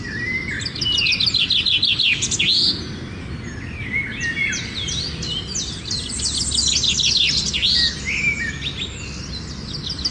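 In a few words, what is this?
bird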